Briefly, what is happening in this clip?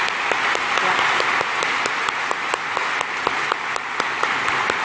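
A large audience applauding: a steady wash of clapping.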